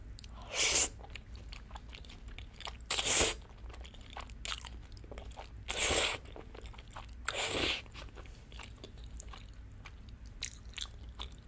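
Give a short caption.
Close-miked mukbang eating sounds: spaghetti in creamy rose sauce slurped up in five loud bursts, with many small wet chewing clicks in between.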